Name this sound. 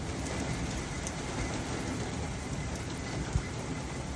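rain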